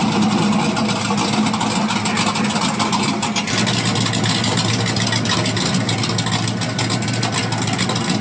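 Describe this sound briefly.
Drag-race engine revved at the starting line.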